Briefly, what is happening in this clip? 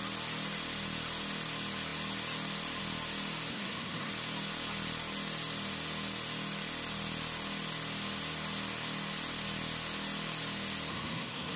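An engine running steadily with a slow, regular pulse in its note.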